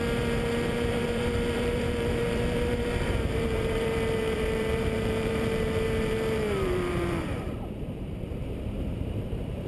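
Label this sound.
RC airplane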